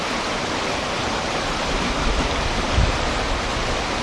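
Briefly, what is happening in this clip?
Shallow river rapids rushing over rocks.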